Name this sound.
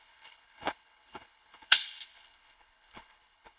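breaking branch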